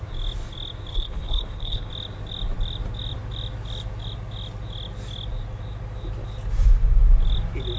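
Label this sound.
cricket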